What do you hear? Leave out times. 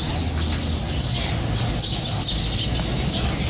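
Outdoor ambience under street trees: many short high bird chirps over a steady low rumble.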